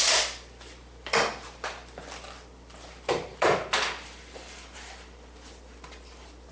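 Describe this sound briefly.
Workshop handling noises while building a plywood ramp.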